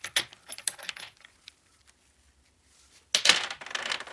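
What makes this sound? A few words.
packaging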